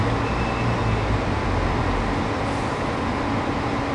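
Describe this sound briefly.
A São Paulo Metro Line 15 rubber-tyred monorail train running along its elevated guideway, its low hum gradually fading as it moves away, over a steady hiss.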